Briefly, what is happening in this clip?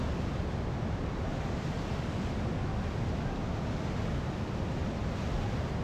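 Waterfall close by.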